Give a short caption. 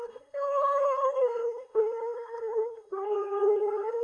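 Blonde Bouvier dog howling: about four long, drawn-out howls in a row, each sagging slightly in pitch, a Chewbacca-like moan.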